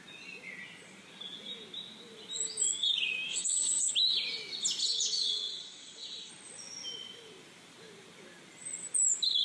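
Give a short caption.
Songbirds singing.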